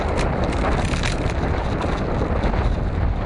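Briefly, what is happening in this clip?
Steady wind rumble on the microphone of a camera moving along a road, with road noise under it.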